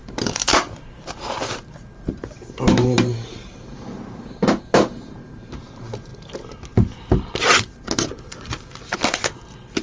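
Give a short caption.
Cardboard trading-card hobby boxes handled on a table: irregular knocks, taps and clicks as the boxes and their lids are opened, moved and set down.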